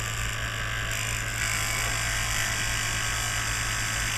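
Small handheld electric fan running, a steady motor buzz with an even whoosh of air.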